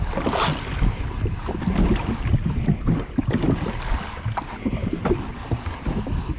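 Wind buffeting the microphone in uneven gusts, over sea water lapping and slapping against the hull of a jet ski drifting offshore; no engine running.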